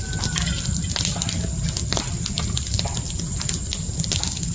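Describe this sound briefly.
Hoe chopping and scraping into dry dirt and fallen leaves: irregular sharp knocks and scrapes.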